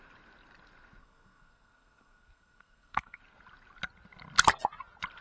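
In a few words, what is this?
water splashing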